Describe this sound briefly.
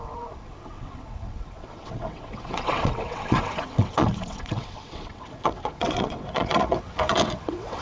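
A hooked fish being netted and brought into a boat.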